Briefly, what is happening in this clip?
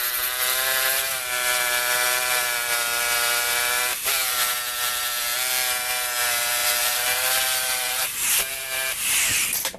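A small angle grinder's wheel grinds a steel plate.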